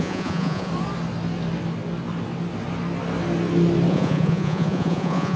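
A steady low motor hum, like an engine running at a distance, with two short rising chirps about half a second in and near the end.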